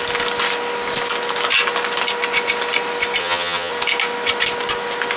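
Irregular light clicks, taps and scuffs of timber being handled and marked out with a tape measure, with boot footsteps on a concrete floor among them; one sharper knock about one and a half seconds in.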